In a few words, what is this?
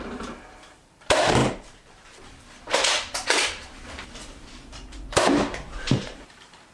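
toy blaster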